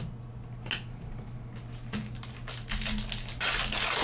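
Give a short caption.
Baseball trading cards being handled and flipped through, with light clicks as the cards slide and snap against each other.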